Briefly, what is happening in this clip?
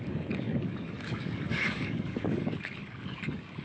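A bull swimming in a pond, its legs churning and splashing the water irregularly, with wind buffeting the microphone.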